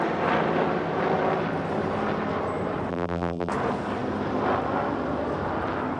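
Steady motor-traffic noise with a low engine hum, easing slightly near the end.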